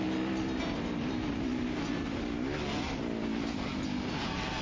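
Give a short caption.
Yamaha dirt bike engine running at a steady cruising pace, heard from on the bike, under a steady rush of riding noise.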